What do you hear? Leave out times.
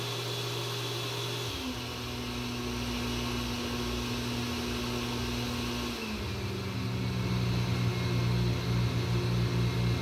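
Blender motor running and changing speed in steps as a rotary selector switches it between the voltage taps of a transformer, the higher the voltage the faster it spins.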